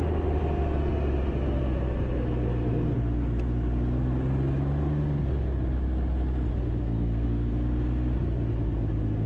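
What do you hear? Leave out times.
Can-Am Ryker 900's three-cylinder engine running as the trike slows from road speed, its pitch falling and rising with the throttle, under a rush of wind that fades as it slows.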